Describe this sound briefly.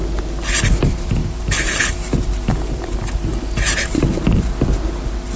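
Marker pen writing digits on a board.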